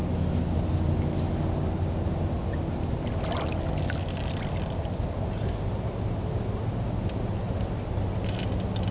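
Water lapping and trickling against a kayak hull over a steady low hum, with two short noises about three and a half and eight and a half seconds in.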